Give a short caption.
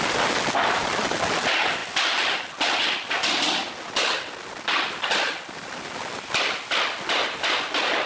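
Wooden floor planks clattering and knocking as they are handled, stacked and laid into place, a dense run of irregular sharp knocks with short pauses.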